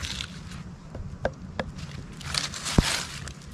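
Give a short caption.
A Gerber LMF II knife being batoned into a piece of wood, its spine struck with a baton.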